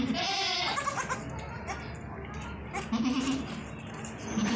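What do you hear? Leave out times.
Newborn goat kids and their mother goat bleating: a few separate short calls, some high and some low, with quiet gaps between.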